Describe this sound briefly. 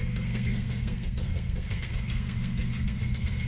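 Steady low mechanical rumble with a fast, even rattle of clicks over it and a faint high whine, like machinery running.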